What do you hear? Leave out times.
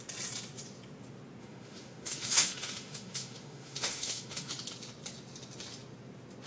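Foil wrapper of a trading-card pack crinkling and tearing open in several short rustling bursts.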